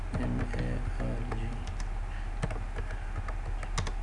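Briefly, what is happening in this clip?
Computer keyboard keys pressed while a login ID and password are typed: a few separate clicks.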